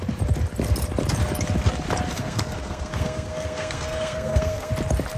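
Hoofbeats of several ridden horses on sandy ground, a quick, uneven clatter.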